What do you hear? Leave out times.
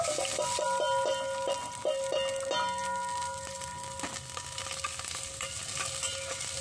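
Garlic and chopped onion sautéing in hot oil in a stainless-steel pot, sizzling.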